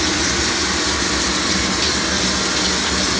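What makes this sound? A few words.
washing machine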